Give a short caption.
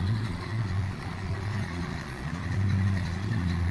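Engines of WWII military vehicles passing slowly: a Willys jeep's engine running with a steady low hum.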